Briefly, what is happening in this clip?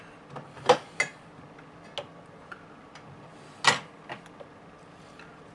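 Sharp clicks and ticks of metal tweezers tapping against a phone circuit board.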